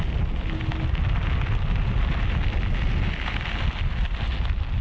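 Mountain bike descending a dirt trail: wind rushing and buffeting over the microphone, loud and constant, with tyres and bike rattling and crackling over the rough ground.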